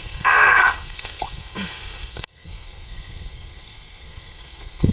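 A bird's short squawk, about half a second long, as a hand grabs it in the grass. After a sudden cut, insects trill steadily and a dull thump sounds near the end.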